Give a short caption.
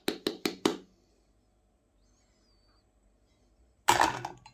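Shiny Magnum Double ice cream wrapper crinkling as hands handle it. It comes in several bursts.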